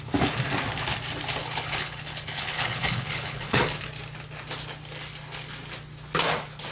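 Plastic bag of brown rice crinkling as it is handled, with a sharp knock about four seconds in and a louder knock a little after six seconds.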